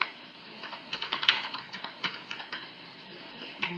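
Typing on a computer keyboard: a run of short, irregular keystrokes, busiest in the middle and thinning out near the end.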